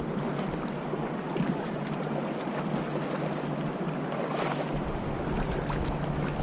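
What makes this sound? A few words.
river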